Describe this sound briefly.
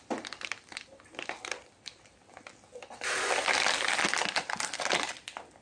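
Plastic Sour Patch Kids candy bag crinkling as it is handled, in several bouts, loudest while it is held close to the microphone.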